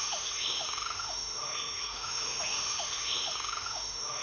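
Forest ambience of crickets trilling steadily, with frogs calling in short, repeated notes about twice a second.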